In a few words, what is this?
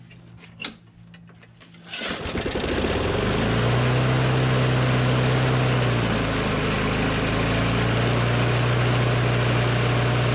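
lawn mower engine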